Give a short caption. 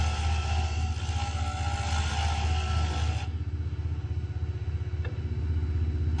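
Small benchtop wood lathe's motor running with a steady hum while a hand-held turning tool cuts into a spinning wooden pen blank, a hissing scrape of wood being cut away.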